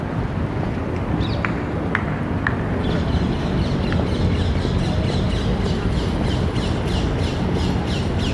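Birds calling in a park: a few single high notes, then from about three seconds in a quick run of short high chirps, each sliding down in pitch, about three a second, over a steady low background rumble.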